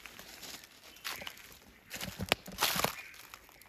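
Hand pressing and mixing a pile of roasted red ants on a fresh green leaf, the leaf crinkling and rustling against stones and dry leaf litter. There are irregular crackles, with a cluster of sharper ones about two and a half to three seconds in.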